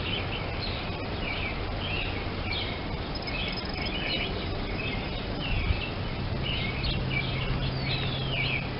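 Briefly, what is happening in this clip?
Birds chirping and singing on and off over a steady hiss of background noise.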